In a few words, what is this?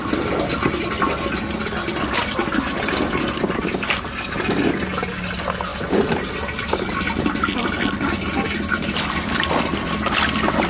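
water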